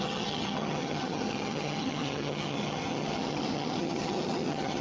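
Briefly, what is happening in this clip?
Electric dirt bike's QS138 V3 mid-drive motor, run by a BAC8000 controller, whining smoothly under way. Its pitch rises and falls with throttle and speed over a steady rush of riding noise.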